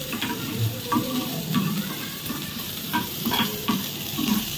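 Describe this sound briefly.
Chopped onions sizzling in oil in a frying pan as they are sautéed toward soft and light pink. A plastic spatula stirs them, with scattered light taps and scrapes against the pan.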